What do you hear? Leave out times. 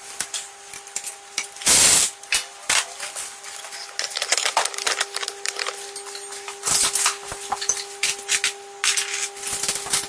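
Metal parts and hardware of a Smith machine and cable gym clinking, rattling and knocking as they are handled and fitted together, over a steady faint hum.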